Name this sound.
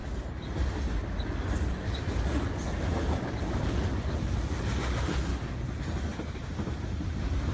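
freight train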